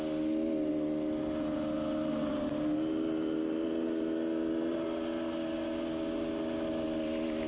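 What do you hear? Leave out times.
Dirt bike engine running steadily at cruising revs.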